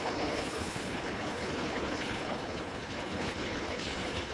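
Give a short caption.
Metrolink bilevel passenger train passing on the far track.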